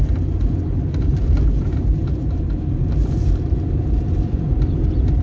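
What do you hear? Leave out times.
Motor vehicle running.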